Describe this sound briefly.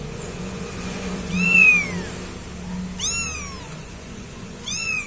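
Very young kittens mewing.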